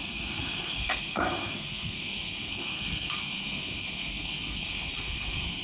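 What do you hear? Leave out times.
Steady high-pitched chorus of cicadas, with a few sharp clicks.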